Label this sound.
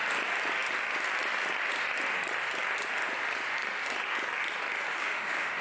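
applause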